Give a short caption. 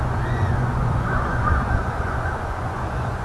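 ASUAV Awesome F100 brushless micro FPV quadcopter flying, its motors and propellers whining faintly, the pitch sweeping up and down as the throttle changes.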